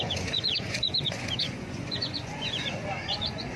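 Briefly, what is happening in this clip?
Baby chicks peeping: short, high cheeps in quick runs of several at a time.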